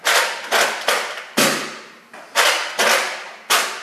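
Unmodified Nerf Recon CS6 spring-powered dart blaster being primed and fired in quick succession: about seven sharp snaps and clacks. Each one trails off in the echo of a hard-floored hallway.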